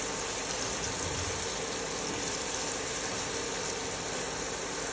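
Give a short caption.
Marinated prawns sizzling steadily in a little hot coconut oil on a tawa.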